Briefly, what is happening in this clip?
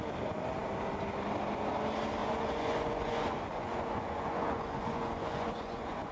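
Classic rally cars' engines running on the road.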